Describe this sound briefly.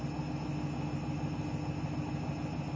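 Candy Grand'O Vita front-loading washing machine spinning steadily at about 400 rpm with a bulky duvet load that is a bit out of balance, a constant motor and drum hum with no change in speed.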